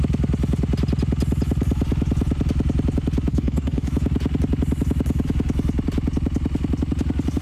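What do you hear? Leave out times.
Honda CRF250R's single-cylinder four-stroke engine idling steadily through a Pro Circuit T-6 dual exhaust, a fast, even beat with no revving.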